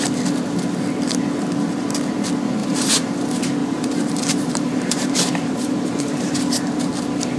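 Folded Post-it paper rustling and crackling in short, scattered bursts as an origami transforming shuriken is squeezed from a ring shape into a star, the sharpest crackle about two and a half seconds in. A steady low hum runs underneath.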